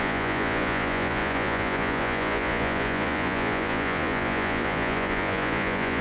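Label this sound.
model airplane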